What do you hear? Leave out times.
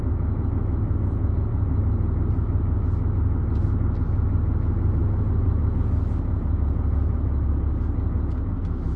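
Mercedes-Benz Actros truck's diesel engine heard from inside the cab while driving, a steady low drone.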